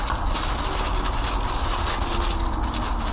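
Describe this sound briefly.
Plastic packaging crinkling and rustling as new brake pads are taken out of their box and bag.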